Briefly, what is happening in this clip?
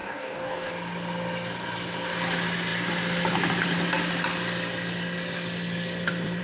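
Chunks of meat sizzling in a hot metal pot over a high gas flame.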